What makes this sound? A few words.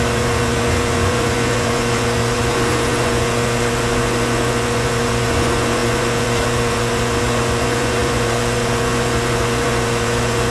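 electrical hum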